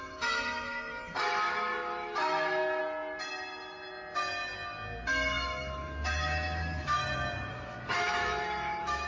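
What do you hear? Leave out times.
Church bells of a 13-bell ring in E-flat major rung in the Veronese concert style, nine of the largest bells struck in turn by a team of ringers.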